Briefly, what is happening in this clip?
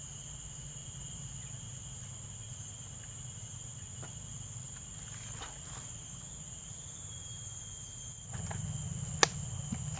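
Steady high-pitched insect chorus in creekside vegetation.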